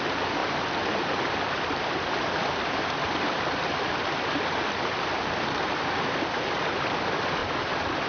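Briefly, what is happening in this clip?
Shallow rocky river rushing steadily over stones, a constant even water noise.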